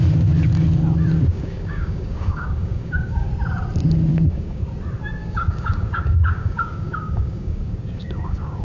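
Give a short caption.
Wild turkey gobblers gobbling again and again at close range, each gobble a quick rattling call.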